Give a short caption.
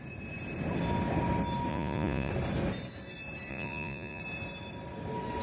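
Freight cars rolling slowly past at close range: a steady rumble of wheels on rail with metal wheels squealing in shifting high tones that come and go throughout.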